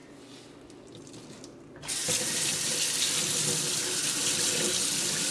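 Tap water from a kitchen faucet running into a stainless steel sink, starting suddenly about one and a half seconds in and splashing over a makeup sponge held and squeezed under the stream.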